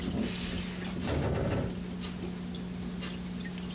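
Small Meccano parts being handled and a bolt being screwed in on a tabletop: faint scattered clicks over a steady low hum, with a thump about a second in.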